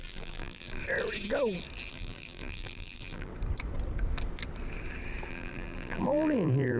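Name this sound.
fishing reel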